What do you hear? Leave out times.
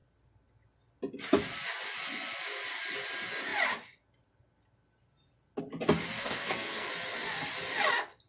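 Small cordless electric screwdriver driving screws into a power amplifier's metal top cover.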